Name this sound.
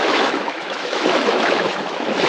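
water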